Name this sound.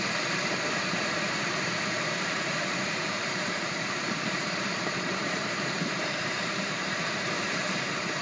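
glider airflow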